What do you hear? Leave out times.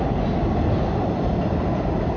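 NYC Subway R68/R68A train pulling into an underground station: a steady loud rumble of wheels on the rails with some clickety-clack, and short high screeches of wheels or brakes several times as it slows.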